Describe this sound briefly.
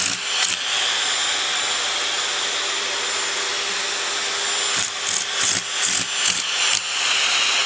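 Vacuum cleaner running steadily, its suction hiss coming through the hose nozzle, with many short knocks and rubbing noises as the nozzle is gripped and pressed against fur.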